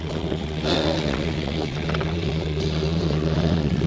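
A vehicle engine idling steadily, with a few faint clicks over it.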